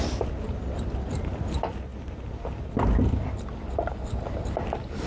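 Wooden rolling pin knocking and rolling on a small round board while mathri dough is rolled out: a string of irregular sharp knocks and clicks, the loudest, with a dull thump, about three seconds in.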